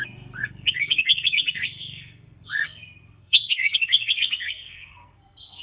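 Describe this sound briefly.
Red-whiskered bulbul singing.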